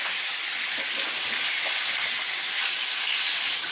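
Chopped courgette, yellow pepper and onion sizzling steadily in hot olive oil in a frying pan on full heat, with a few light clicks as the pieces are turned with metal tongs.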